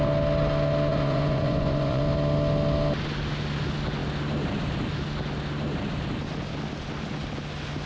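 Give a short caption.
A small boat's motor running at speed with wind and water rushing past.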